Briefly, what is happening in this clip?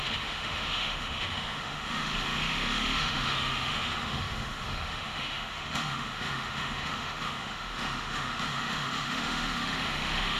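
Dirt bike engine running on the move, its pitch rising and falling repeatedly as the throttle opens and closes, over a steady rushing noise.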